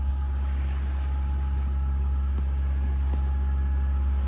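Sailboat's inboard diesel engine running steadily at cruising revs while motor-sailing: an even, constant low hum.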